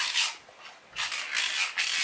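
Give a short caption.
Handling noise from a handheld camera: the microphone rubbing and scraping against clothing as the camera is carried, in a run of rough strokes.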